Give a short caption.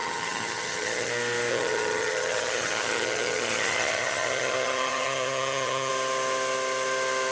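Electric motor whine from a garden-railway train pushing a rotary snowplough through icy snow.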